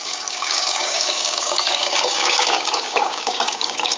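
Cold water poured steadily from a jug into a stainless steel pot of cut apples, plums and sugar, a continuous splashing pour.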